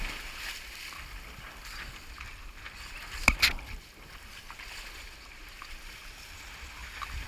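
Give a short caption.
Wind buffeting the camera microphone as a windsurf board planes fast through foamy chop, with a steady rush and hiss of water and spray.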